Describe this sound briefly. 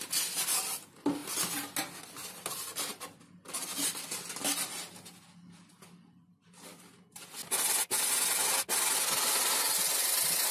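XPS foam being handled and cut by hand: foam parts rubbing and scraping against each other in short irregular bouts.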